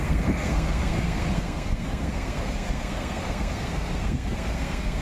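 Water gushing from the outlets at the foot of a concrete dam and churning in the basin below: a steady rushing noise, with wind rumbling on the microphone.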